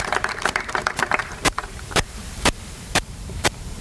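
Audience applause that thins out and stops within about a second and a half, followed by single sharp taps about two a second.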